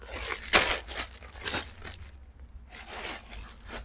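Plastic-wrapped clothes being handled and rummaged through, making a few short crinkling rustles of plastic bags, with a quieter moment about halfway through.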